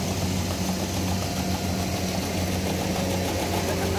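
Kubota combine harvester's diesel engine running loudly and steadily, an even low hum.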